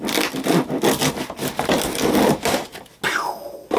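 Packing tape on a cardboard box being slit along its seam and the flaps ripped open: a dense run of scraping, crackling tears for about three seconds that dies away after about three seconds.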